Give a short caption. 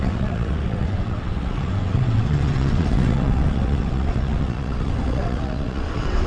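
A petrol dispenser's pump hums steadily while petrol flows into a scooter's tank.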